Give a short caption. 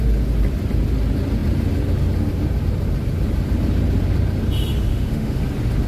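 Truck's engine running and steady low road rumble while driving, heard from inside the cab.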